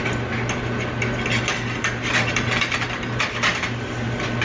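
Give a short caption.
A slotted metal spatula scraping and tapping against a frying pan in many short, irregular clicks while turning pancakes, over a steady low hum.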